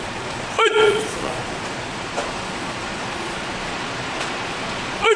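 Two short, sharp kiai shouts from karate students performing a kata, one about half a second in and another near the end.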